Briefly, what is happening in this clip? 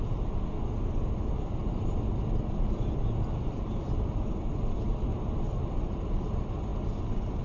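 Car road and engine noise heard through a dashcam inside the cabin, a steady low rumble.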